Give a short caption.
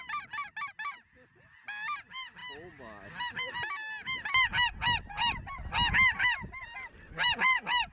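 Flock of snow geese calling.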